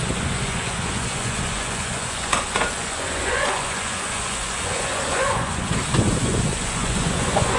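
Running tap water at a kitchen sink, a steady rush, with a sharp clink about two and a half seconds in and lighter knocks of dishes and utensils being handled.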